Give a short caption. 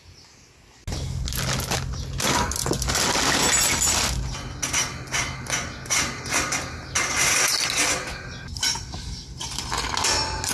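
Chrome wire shelving being assembled.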